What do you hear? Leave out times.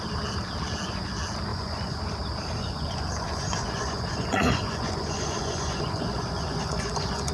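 Steady high-pitched insect chorus, like crickets.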